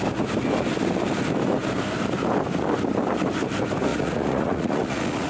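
Twin Mercury OptiMax 250 V6 two-stroke outboards running steadily with the boat under way, with wind buffeting the microphone.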